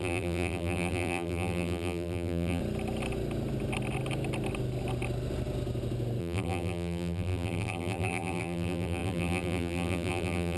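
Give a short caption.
ATV engine running while riding, its pitch rising and falling with the throttle over the whole stretch, with mud and water splashing up from the tyres at times.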